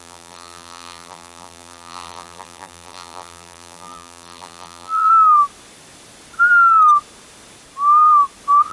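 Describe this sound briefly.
A person whistling short signal calls through the lips.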